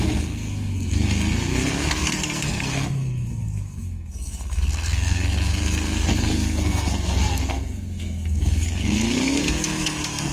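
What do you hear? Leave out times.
Engine of a tracked snow vehicle revving up and falling back again and again as it churns through deep snow.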